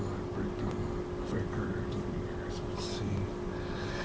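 Indistinct, muffled voices from a television, over a steady electrical hum.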